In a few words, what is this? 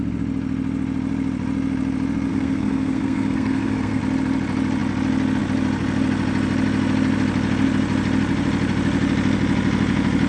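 motorcycle engine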